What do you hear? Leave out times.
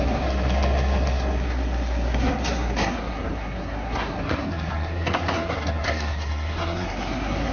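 Engines of two automated side-loader garbage trucks running and moving, the low rumble swelling and easing as they pull along.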